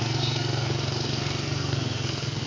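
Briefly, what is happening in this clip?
Heavy rain falling on a street as a steady hiss.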